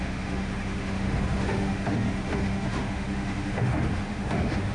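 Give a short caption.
Side-loading recycling truck running at work, its engine and hydraulics humming steadily, with repeated sharp metal clanks and bangs from the loading arm and carts.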